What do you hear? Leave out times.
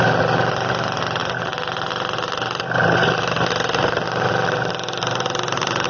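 Scroll saw running and cutting a poplar bowl blank with a walnut strip glued in: a steady motor hum with the sound of the blade in the wood, its level rising and falling a little as the blank is fed.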